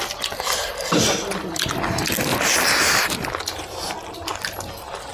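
Close-up mouth sounds of people eating rice and mutton curry by hand: wet chewing and lip-smacking, heard as irregular sharp clicks, with a longer hiss-like stretch a little before halfway.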